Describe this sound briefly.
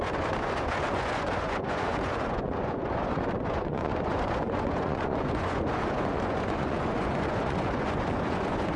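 Steady road and wind noise of a moving car, a dense, even roar with no let-up.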